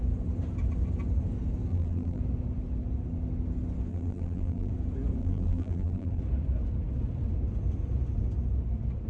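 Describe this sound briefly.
Steady road and engine noise inside a motorhome's cabin while it drives at speed, with a low drone underneath.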